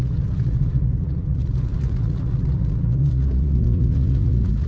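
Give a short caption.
Car engine and road noise heard from inside the cabin while driving, the engine note rising and falling several times as the car speeds up and slows.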